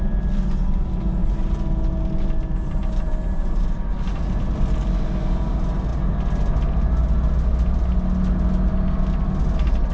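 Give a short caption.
Solaris Urbino 12 city bus driving, its engine and drivetrain running with a steady rumble and slowly rising and falling whine.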